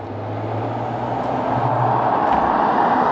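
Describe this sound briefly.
Audi S4 Avant with its 3.0-litre turbocharged V6, in a run of roadside drive-bys. The car approaches and passes several times, each pass swelling in engine and tyre noise, and on some passes the engine note climbs as it accelerates. The sound breaks off abruptly between shots.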